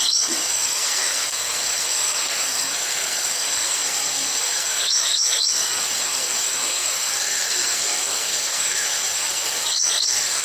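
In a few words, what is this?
bird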